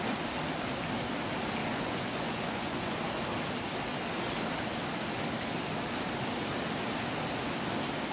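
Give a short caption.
Heavy tropical downpour: a steady, unbroken hiss of hard rain falling on the road, grass and vehicles.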